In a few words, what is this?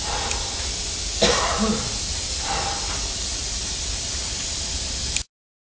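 background noise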